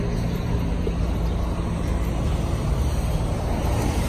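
Steady city street traffic noise, a continuous low rumble of passing cars.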